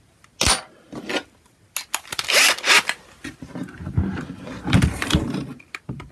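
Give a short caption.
Scattered clicks, knocks and rustles of plastic vacuum power-nozzle parts and a cordless drill being handled.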